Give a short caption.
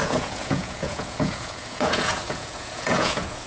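A spoon stirring and scraping through rice in a pot, about a dozen uneven strokes, with a faint sizzle underneath: the cooking water has cooked off and the rice sits over a low flame.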